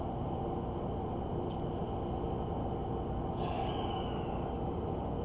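Steady low background hum and noise in a room, with no speech, and one faint short sound about three and a half seconds in.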